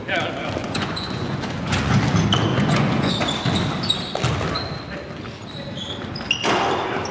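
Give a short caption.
Pickup-style basketball game on a hardwood gym floor: sneakers squeaking in many short high chirps, the ball bouncing, and players' indistinct shouts.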